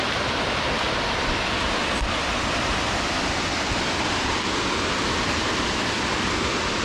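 Steady, even rush of a tall waterfall, about 109 m high, with no change in level.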